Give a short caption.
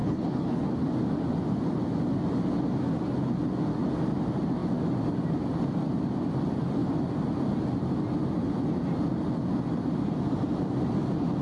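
Steady cabin noise of a Southwest Airlines Boeing 737 in flight, heard from a window seat by the wing: jet engines and rushing air blended into a loud, even low rumble that does not change.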